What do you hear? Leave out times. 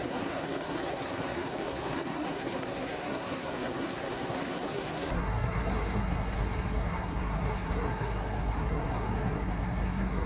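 Tractor engines running steadily with a Vermeer VS350 vertical feed mixer wagon at work.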